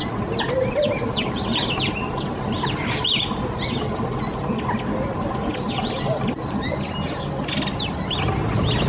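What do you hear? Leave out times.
Small birds chirping: many short, high notes, some rising and some falling, overlapping throughout.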